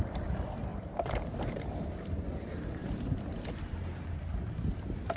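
Wind buffeting the microphone during a bike ride: a steady low rumble, with a couple of short clicks, one about a second in and another near the end.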